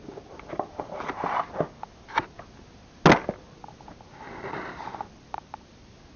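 A black plastic storage box being handled and its lid opened: a run of plastic clicks and knocks, one loud sharp knock about three seconds in, then a brief rustle and a few light clicks.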